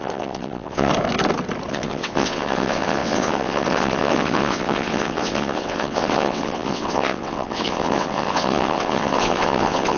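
Plastic wheels of a child's ride-on pedal dump truck rolling over rough asphalt: a steady gritty rumble with scattered clicks and rattles, louder from about half a second in.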